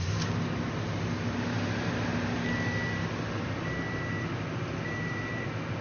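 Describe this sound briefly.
Keys rattling and clicking, with a dashboard warning chime beeping at intervals.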